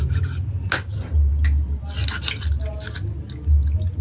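Large kitchen knife cutting through raw chicken on a wooden table: soft squishing and scraping, with a sharp knock about a second in and a few lighter clicks later.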